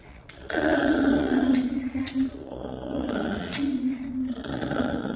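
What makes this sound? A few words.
dog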